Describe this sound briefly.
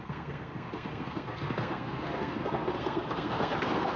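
Horse-drawn coach rumbling closer, the noise growing steadily louder.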